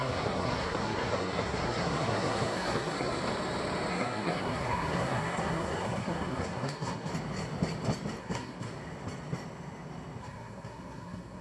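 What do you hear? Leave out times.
A train hauled by a DE10 diesel-hydraulic locomotive approaching and passing.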